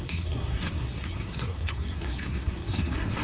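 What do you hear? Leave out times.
Metal spoon clicking and scraping against a plate now and then while eating, about five sharp clicks, over a steady low hum.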